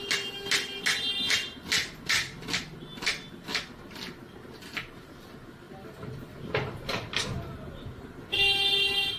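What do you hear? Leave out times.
Kitchen knife chopping an onion on a plastic cutting board.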